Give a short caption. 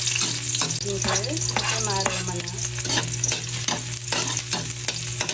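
Garlic and onion sizzling in hot oil in a steel wok, stirred with a metal utensil that scrapes and clicks against the pan.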